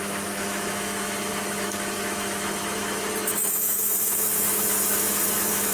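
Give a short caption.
Bernardo metal lathe running.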